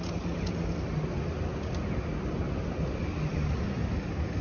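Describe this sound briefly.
Outdoor city street ambience: a steady low rumble of road traffic.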